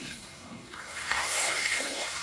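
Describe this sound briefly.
Largemouth bass released back into the water over the side of the boat.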